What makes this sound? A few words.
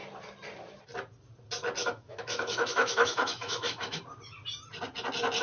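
beam compass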